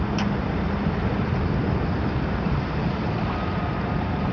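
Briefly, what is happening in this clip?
Engines of earthmoving machines running steadily: a wheeled excavator, a wheel loader and a tractor at work. Three sharp knocks break through.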